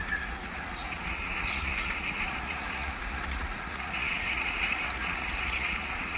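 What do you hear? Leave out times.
Wind buffeting the microphone of a moving bicycle, with a steady rumble of tyres rolling on asphalt; the noise swells and eases a few times as the ride goes on.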